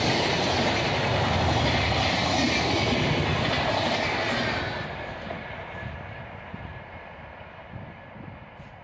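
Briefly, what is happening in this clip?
Indian Railways WAP-7 electric locomotive and its express coaches passing close at speed, wheels clattering over the rail joints under a steady rush of noise.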